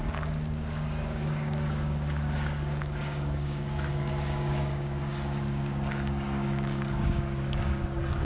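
Ford F-250 Super Duty's Power Stroke turbo-diesel V8 idling, a steady even hum.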